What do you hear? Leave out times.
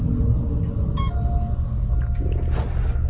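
Otis hydraulic elevator car travelling down: a steady low hum.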